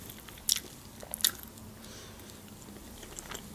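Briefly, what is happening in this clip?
Close-up eating of chicken wings: chewing and biting, with many short, sharp clicks and smacks as the meat is pulled off the bone.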